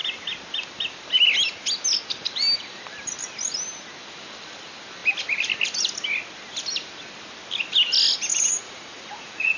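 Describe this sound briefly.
Small birds chirping and singing in quick trills of short repeated notes, in bouts with brief pauses between them.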